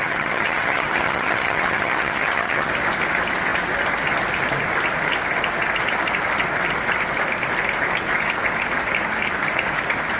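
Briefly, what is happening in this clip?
A large stadium crowd applauding steadily.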